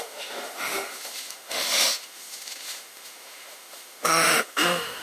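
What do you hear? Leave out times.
A man's short, low vocal noises close to a cheek-worn microphone, grunts, hums and throat clearing, several times over.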